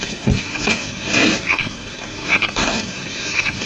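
Frogs croaking in short double calls about once a second. A thump comes about half a second in, and there are a few lighter knocks from movement on a wooden boat.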